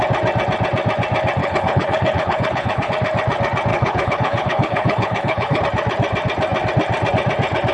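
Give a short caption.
Engine of a motorized outrigger fishing boat running steadily with a fast, even chugging.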